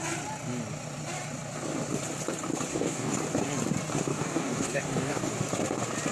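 JCB 4DX backhoe loader's diesel engine running as its tyres roll over a pile of full beer cans, crushing and bursting them. From about two seconds in comes a rapid, irregular series of sharp pops and crackles as the cans give way.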